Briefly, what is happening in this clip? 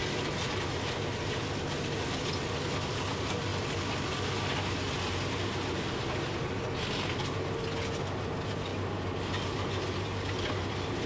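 John Deere 4066M tractor's diesel engine running steadily, driving a Fieldmaster flail mulcher through gorse.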